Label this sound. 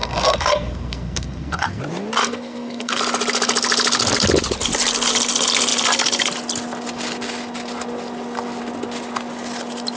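pouring liquid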